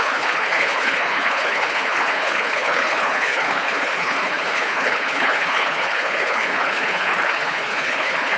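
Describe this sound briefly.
Applause from a full parliamentary chamber of deputies.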